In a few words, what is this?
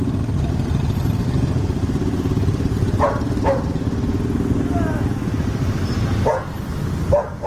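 motorcycle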